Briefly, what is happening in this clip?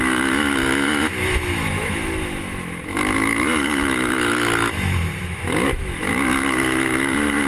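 Suzuki LTR450 quad's single-cylinder four-stroke engine under hard riding, revving up through the gears and dropping off again and again as the throttle is rolled on and off. There are short throttle-off dips several times.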